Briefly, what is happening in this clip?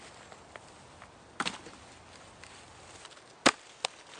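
A shovel chopping into leaf-littered woodland ground.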